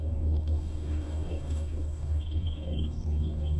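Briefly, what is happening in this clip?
Outdoor riverside ambience.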